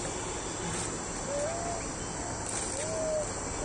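Crickets chirring steadily over outdoor background noise, with three short whistled notes about a second apart near the end.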